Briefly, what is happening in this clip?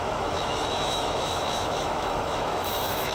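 Wood lathe running steadily while a carbide-tipped turning tool shaves a spinning resin and aluminum honeycomb pen blank.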